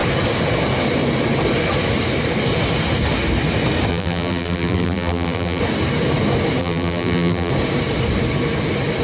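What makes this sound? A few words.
freight train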